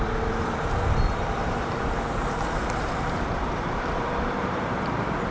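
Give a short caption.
Large diesel excavator engine running steadily, with a held mid-pitched tone over a low rumble.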